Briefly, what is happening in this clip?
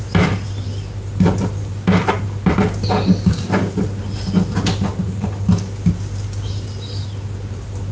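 Irregular light taps and clicks of a spoon as melted chocolate is drizzled over a meringue roll.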